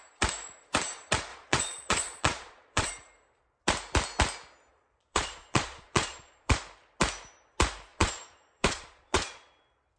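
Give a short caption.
Kel-Tec CP33 .22 LR pistol firing Armscor 40-grain standard velocity rounds semi-automatically.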